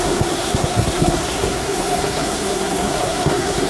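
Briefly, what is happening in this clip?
Chicken deep-frying in a large cast-iron pot of oil: a steady sizzle.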